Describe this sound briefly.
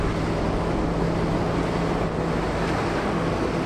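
City street traffic noise.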